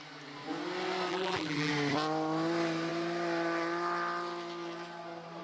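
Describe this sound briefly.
Rally cars powersliding one after another through a tight corner: engines revving hard, pitch rising and falling with throttle and gear changes, with tyre squeal.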